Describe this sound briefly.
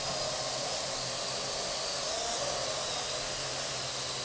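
Parrot AR.Drone quadcopter's electric rotors whirring steadily in flight, the pitch wavering a little as it manoeuvres.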